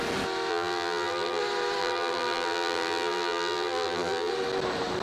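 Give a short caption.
Electric motors and propellers of a small FPV model aircraft whining steadily in flight, with several close tones that drift together as the throttle changes.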